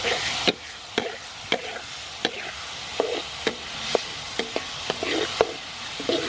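A spatula stirring diced peppers in a metal frying pan, with sharp irregular scrapes and taps against the pan about every half second. A steady sizzle of the vegetables frying in oil runs under the taps.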